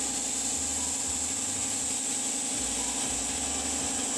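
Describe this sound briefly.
50-watt CNC CO2 laser cutter running while it cuts plywood.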